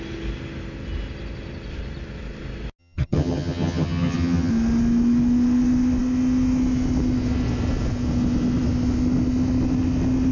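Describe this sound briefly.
Motorcycle engine and wind noise heard from the rider's onboard camera.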